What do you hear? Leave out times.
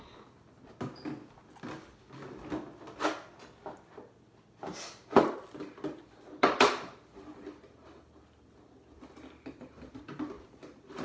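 Kitchen clatter: irregular knocks and clinks.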